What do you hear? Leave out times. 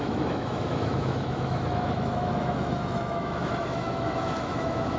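Diesel locomotive air horn blowing for a grade crossing: several blasts.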